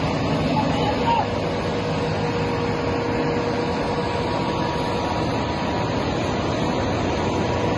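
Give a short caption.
Heavy diesel tipper trucks running steadily while towing a very heavy load, a constant engine drone with a held whine.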